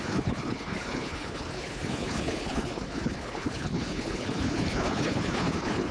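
Wind buffeting a phone's microphone on a beach, with waves washing on the shore behind it.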